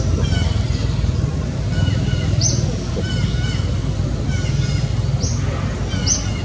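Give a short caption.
Birds chirping.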